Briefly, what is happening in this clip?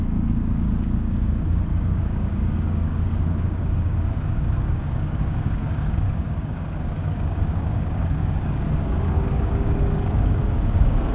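Steady low rumble of road vehicle engine and tyre noise, with pitch bands shifting now and then as the engine changes speed.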